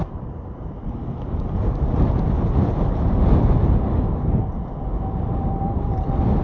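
Low, steady roar of a large wedge tornado mixed with the wind around it, rumbling unevenly like a distant freight train. A short louder gust opens it, and a faint steady high tone joins about two-thirds of the way in.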